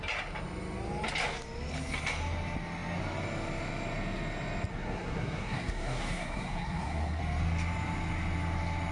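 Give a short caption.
John Deere tractor's engine running as it works a front-mounted buck rake on a silage clamp, heard from inside the cab.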